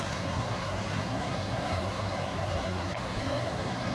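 Fire engine's diesel engine idling with a steady low drone, with two short clicks about a quarter second in and about three seconds in.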